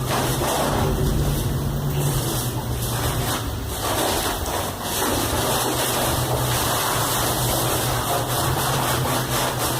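Wood fire burning inside a closed stove: faint, irregular crackling and rustling, with one louder crackle about half a second in, over a low steady hum.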